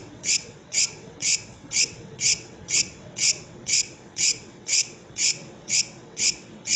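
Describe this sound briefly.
Katydid (bush cricket) singing.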